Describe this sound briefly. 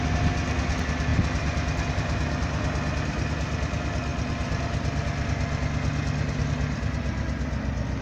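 Ford 700 dump truck engine running steadily at idle.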